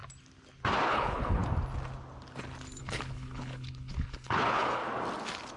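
Two 7.62×39 rifle shots about three and a half seconds apart, each trailing off in a long echo.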